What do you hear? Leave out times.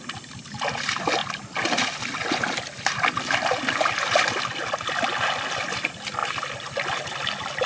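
Hands and legs sloshing and splashing through shallow muddy water while groping for fish by hand, with irregular splashes and trickling throughout.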